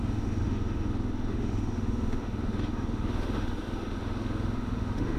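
Suzuki DR650's single-cylinder four-stroke engine running at a steady cruise, heard from on the bike.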